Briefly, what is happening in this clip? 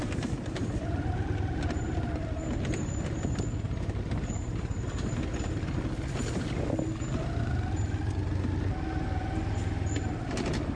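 ATV engine running under way on a dirt trail, its revs rising and falling again and again as the throttle is worked, with a few brief knocks from the quad.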